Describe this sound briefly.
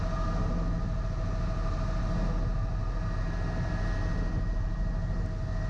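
Helicopter engine and rotor noise heard from inside the cabin in flight: a loud, steady drone with a faint steady whine above it.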